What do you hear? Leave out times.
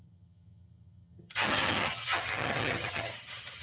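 A whole split raw chicken dropped into hot oil in a stainless steel frying pan.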